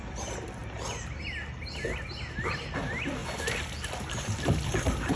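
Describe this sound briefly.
German Shorthaired Pointer whining in a quick run of about six short high notes while it swims to the pool step and climbs out. Busier splashing and dripping of water follow as it comes onto the deck.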